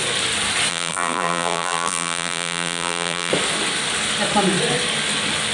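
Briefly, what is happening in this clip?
Chicken curry sizzling steadily in a steel kadai, with clinks and scrapes of metal on metal as fried potatoes are pushed in off a steel plate and stirred with a spatula.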